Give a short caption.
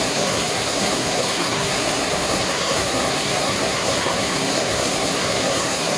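Steady rushing of running water, a river flowing or falling over rocks.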